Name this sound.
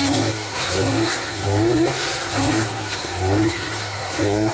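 brushcutter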